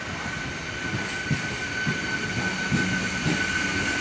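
Passenger train coaches rolling past along a station platform: a steady rumble of wheels with irregular knocks, over a steady high whine, growing a little louder.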